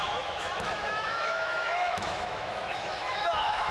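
Referee's hand slapping the wrestling ring canvas in a pin count: a few dull thuds, under overlapping shouts and chatter from the crowd.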